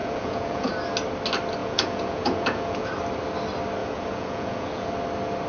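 Hex key clicking against the brass service valve of an air-conditioner outdoor unit as the valve is opened and the key is pulled out: about seven sharp metal clicks between a half and two and a half seconds in, over a steady hum.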